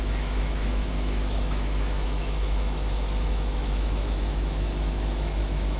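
Steady mechanical hum with an even hiss, unchanging throughout, with a strong low rumble.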